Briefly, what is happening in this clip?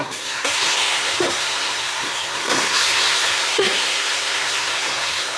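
Curd-marinated chicken going into hot oil and fried onions in a cooking pot on a high gas flame.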